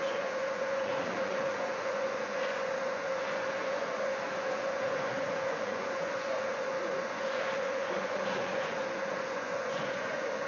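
Steady machinery drone filling an indoor ice rink, with one constant mid-pitched hum under it. A few faint, scattered clicks of hockey sticks and puck come through during play.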